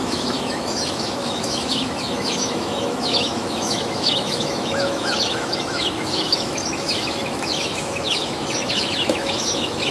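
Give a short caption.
Many birds chirping continuously over a steady background noise.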